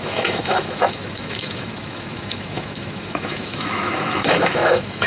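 Utility knife cutting and scraping away the plastic around a cable's jack plug: faint scattered clicks and scrapes, with one sharp click about four seconds in.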